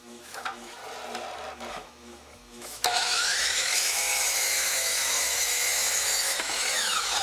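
A DeWalt sliding compound miter saw is switched on about a third of the way in. Its motor whine rises quickly to speed as the blade cuts through a length of crown molding. It is switched off a little after halfway, and the whine falls as the blade winds down.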